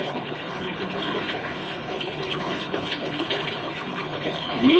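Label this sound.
cry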